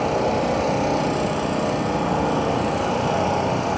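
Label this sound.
traffic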